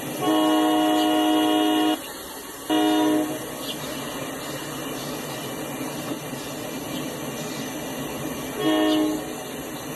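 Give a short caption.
Locomotive horn sounding four blasts.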